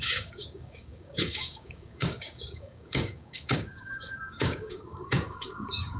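Sharp cracks and snaps, about seven at irregular intervals, as the tough outer sheaths of a young bamboo shoot are broken and stripped off.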